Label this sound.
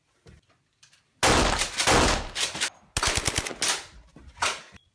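gunfire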